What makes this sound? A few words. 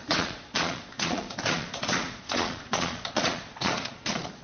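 thuds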